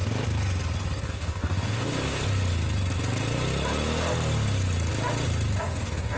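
Small motorcycle engine idling steadily, its pitch wavering up and down a little.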